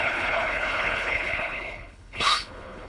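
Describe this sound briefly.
A soft silicone hippo-shaped balloon being blown up by mouth through its tail: a series of long, noisy blows of air, some with a wavering squeak, broken by short pauses for breath.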